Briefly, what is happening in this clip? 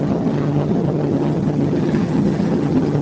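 Wind rushing over the microphone of a camera carried down a ski slope at speed: a loud, steady rush that swells and eases, with no voices.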